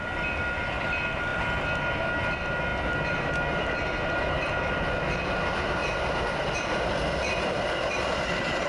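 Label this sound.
commuter train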